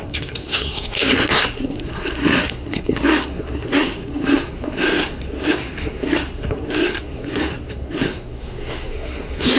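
Close-miked crunching and chewing of kettle-cooked jalapeño potato chips: a loud crisp crunch about a second in, then steady chewing at about two chews a second. Another loud crunchy bite comes near the end.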